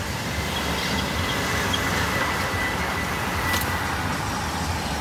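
2005 Toyota Prius's 1.5-litre four-cylinder engine idling, a steady low exhaust drone heard from inside the cabin, louder than stock because the catalytic converter has been cut out. A faint thin high whine runs through most of it.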